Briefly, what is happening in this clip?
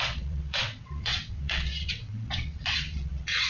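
Steel spoon scraping and clicking against a stainless steel plate while scooping up fried rice, about a dozen short strokes at uneven intervals, over a steady low hum.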